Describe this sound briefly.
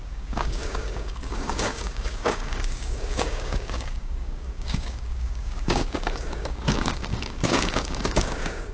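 A hiker's footsteps crunching over loose pebbles and dry leaf litter on a dried-up stream bed, an irregular run of crackly steps.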